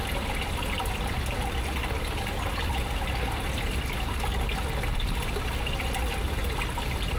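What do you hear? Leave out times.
Water trickling steadily over the lobed basins of a small cascading garden fountain.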